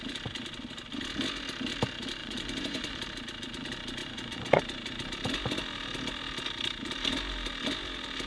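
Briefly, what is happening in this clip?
Scattered knocks and clicks.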